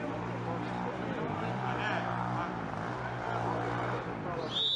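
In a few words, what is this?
whistle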